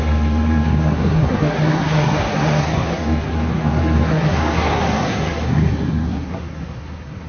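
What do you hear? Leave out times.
KiHa 85 series diesel multiple unit moving off past the platform, its Cummins diesel engines working under power with a deep throb that grows louder.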